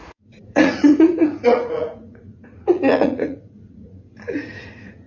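A person laughing in three short bouts, the first a run of quick pulses and the later two brief.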